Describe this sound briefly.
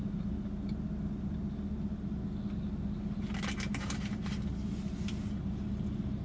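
Steady low hum of the vehicle heard from inside its cabin, with scattered crinkles of a paper sleeve and chewing as a breakfast wrap is eaten.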